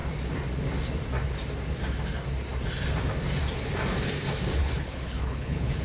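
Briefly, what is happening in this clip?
Passenger train running on the rails, heard from inside the carriage: a steady low rumble of wheels and running gear, with scattered irregular clicks from the track.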